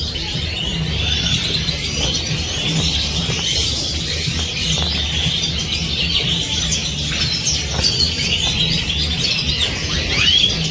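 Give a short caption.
A flock of Siberian goldfinches (European goldfinch, major race) twittering and chirping together in a dense, continuous chorus of many overlapping calls.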